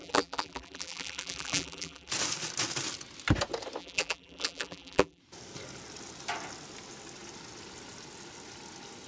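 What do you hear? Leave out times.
Meat sizzling in a frying pan while a utensil stirs it, with frequent clicks and scrapes against the pan.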